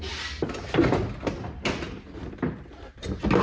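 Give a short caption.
Plastic rear bumper cover of a Camaro Z28 being handled and worked loose: a run of scrapes, rattles and knocks.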